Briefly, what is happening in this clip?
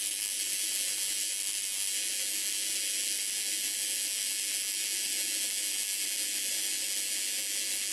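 TIG welding arc on aluminium.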